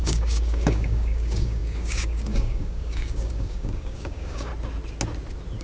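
Scattered clicks, knocks and rubbing of hands working a PVC camera mount and its rubber inner-tube strap against a wooden canoe thwart, as the mount is lashed in place. A low steady rumble lies under it and eases about two seconds in.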